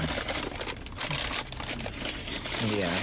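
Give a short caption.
Crinkling and rustling.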